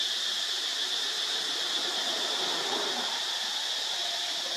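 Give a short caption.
Steady high-pitched drone of forest insects, unbroken throughout.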